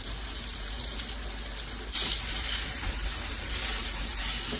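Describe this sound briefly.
Hot bacon grease sizzling in a Lodge cast-iron skillet as thick cornbread batter is scraped in with a spatula.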